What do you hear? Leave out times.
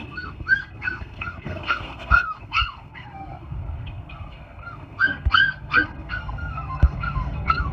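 Young puppies whimpering and yipping.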